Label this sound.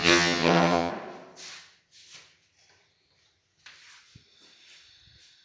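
door handle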